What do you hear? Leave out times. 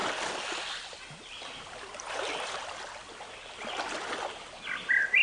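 A flock of Canada geese honking.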